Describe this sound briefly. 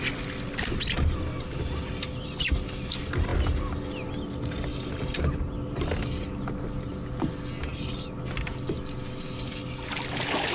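Bow-mounted electric trolling motor of a bass boat humming steadily, with scattered knocks on the boat.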